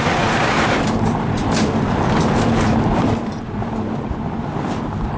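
Mercedes-Benz C-Class All-Terrain driven hard over loose gravel: the engine runs steadily under a rushing noise of tyres and wind, with scattered crackles of stones. It eases a little in level just before the end.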